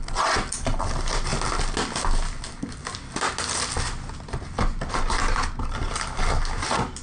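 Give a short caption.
Upper Deck hockey card pack wrappers torn open and crinkled by hand, in irregular bursts, with a few sharper crackles.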